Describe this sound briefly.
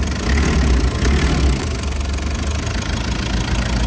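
A 1996 Toyota HiAce's four-cylinder turbo-diesel engine idling.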